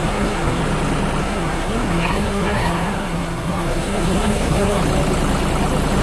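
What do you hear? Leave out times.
Diesel tractor engine idling steadily, with low-pitched hum.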